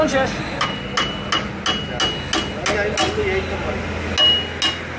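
Hand hammer striking metal at the front end of a quad bike, by the front suspension and steering linkage: eight even blows at about three a second, then two more after a short pause. Each blow rings briefly.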